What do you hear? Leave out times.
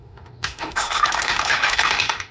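Dry dog food kibble clattering down through the pegs of a homemade Plinko board into a food dish: a few scattered clicks.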